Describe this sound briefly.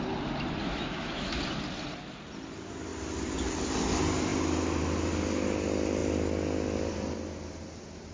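Heavy diesel trucks passing close by on a highway, one after another.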